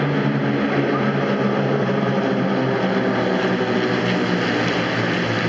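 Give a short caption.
A large formation of single-engine piston propeller warbirds flying overhead together. Their many engines and propellers merge into one loud, steady drone.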